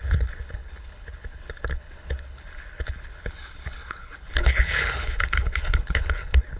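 Wind buffeting the camera microphone in a blizzard: a steady low rumble with scattered clicks. About four and a half seconds in, a gust of hiss sets in, followed by a dense run of sharp, irregular pops and clicks.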